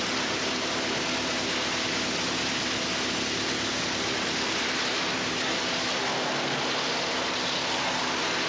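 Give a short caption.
YGX218 industrial drum wood chipper driven by its 110 kW electric motor, running continuously: a loud, even rush of noise with a steady hum underneath.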